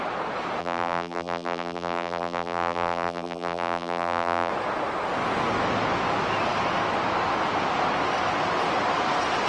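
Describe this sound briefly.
Steady rushing airport apron noise.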